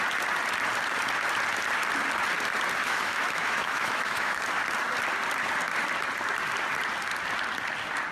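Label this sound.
applause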